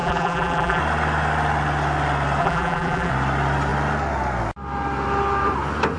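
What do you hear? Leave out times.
Kubota MU4501 tractor's 45 hp diesel engine labouring under heavy load as the 4WD tractor struggles to drag a two-unit trolley through deep mud.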